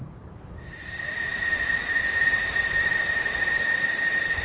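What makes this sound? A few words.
jet engine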